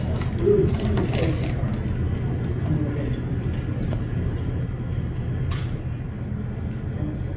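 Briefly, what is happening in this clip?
Curling rink background: a steady low hum with faint voices in the hall.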